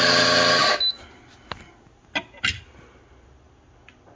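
Stepless espresso grinder's motor grinding coffee beans in a short top-up burst that stops about a second in, adding to a dose that came out light. A few light clicks and knocks follow.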